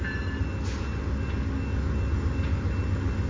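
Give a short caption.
Amtrak GE Genesis diesel locomotive hauling a Superliner passenger train as it approaches.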